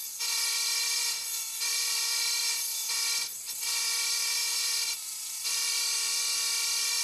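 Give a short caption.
Small bench belt sander with a narrow vertical belt running and grinding a silver clasp piece.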